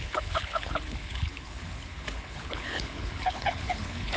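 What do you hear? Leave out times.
Kayak paddles dipping into and lifting out of the water, with short plinking drips falling from the blades and small splashes.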